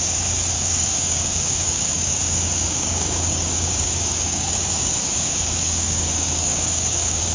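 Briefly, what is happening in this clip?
Steady outdoor background noise at a swamp pond.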